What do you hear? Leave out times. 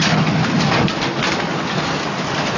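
Heavy rain mixed with hail pattering on a wet timber deck.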